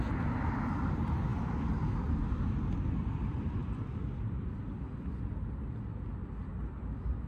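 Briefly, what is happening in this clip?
A rail vehicle running by with a low rumble and a motor whine.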